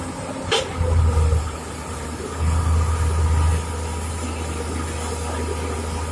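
Komatsu PC200 excavator's diesel engine running, its low drone swelling twice as it works, over a steady hiss. A single sharp knock, the loudest sound, less than a second in.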